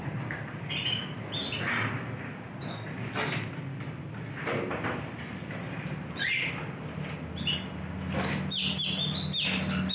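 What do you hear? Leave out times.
Caged Yorkshire canaries giving scattered short chirps and calls, some sliding down in pitch, mixed with sharp clicks.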